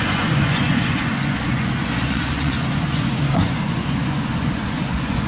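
Steady fizzing of gas bubbles rising from a stainless-steel spring HHO electrolysis cell running in tap water, over a low rumble. A single sharp click comes about three seconds in.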